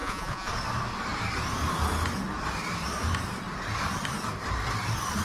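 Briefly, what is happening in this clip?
1:24-scale Scaleauto BMW Z4 GT3 slot car lapping the track: its small electric motor whines, rising and falling in pitch again and again as it speeds up and slows, over a steady running noise from the car in the slot.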